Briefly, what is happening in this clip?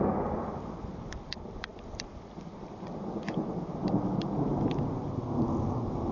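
Rolling thunder from a storm.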